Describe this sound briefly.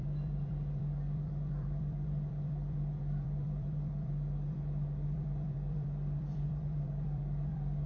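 A steady low hum.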